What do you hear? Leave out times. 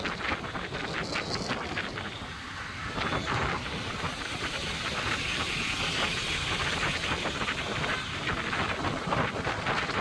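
Wind rushing over the microphone of a motorcycle moving at speed, with the bike's running and road noise beneath it; steady throughout.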